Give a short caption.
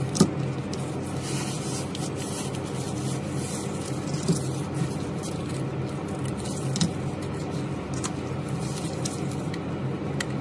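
Scattered small clicks and taps of a precision screwdriver and a plastic pry tool against the screws, brackets and parts of an opened iPhone 11 Pro Max, about a dozen in all, over a steady low hum.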